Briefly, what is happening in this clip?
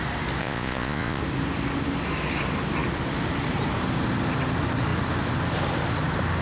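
Steady outdoor background noise: a low rumble under a thin, steady high tone, with a few scattered clicks.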